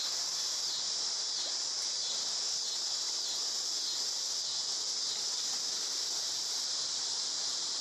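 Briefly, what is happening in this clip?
A dense chorus of insects singing in a steady, high drone.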